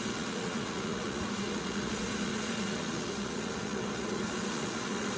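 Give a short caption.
Steady mechanical hum with a constant low drone and fainter higher tones above it, unchanging throughout.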